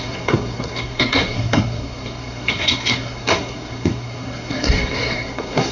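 Heating pipes cracking and ticking: sharp clicks at uneven intervals, roughly one or two a second, over a steady low hum.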